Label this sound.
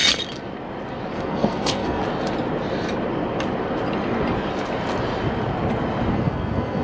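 chain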